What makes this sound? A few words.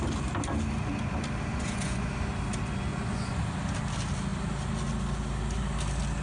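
excavator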